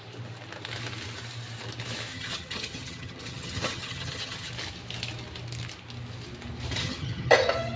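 Granulated sugar pouring from a plastic bag into a pan of milk mixture, with the soft hiss of falling sugar and the crinkle of the bag. Near the end comes a brief louder sound.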